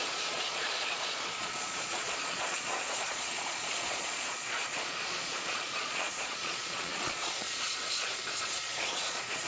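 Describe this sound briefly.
Pressure washer jet spraying water onto a motorcycle to rinse off wash foam.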